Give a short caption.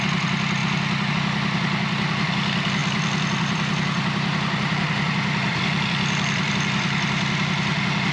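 Yamaha MT-10's 998 cc crossplane inline-four idling steadily, recorded close to the clutch cover.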